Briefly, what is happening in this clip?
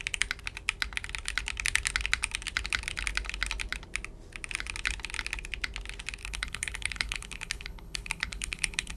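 Steady fast typing on a KBDfans aluminum mechanical keyboard with lubed KTT Wine Red linear switches in an aluminum plate, o-ring gasket mounted: a dense run of keystroke clacks, broken by a few short pauses.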